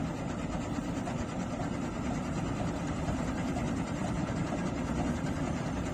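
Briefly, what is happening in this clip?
Tractor-mounted combine harvester running steadily while cutting wheat: the New Holland tractor's diesel engine working under load together with the harvester's cutting header and threshing machinery.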